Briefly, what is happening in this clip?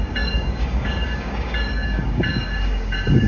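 Diesel locomotive engine running with a heavy, steady low rumble as the locomotive moves slowly along the yard track.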